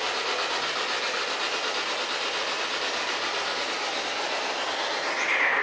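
Spirit box sweeping through radio stations: loud, rushing static with a fast, stuttering flutter. It cuts off abruptly near the end.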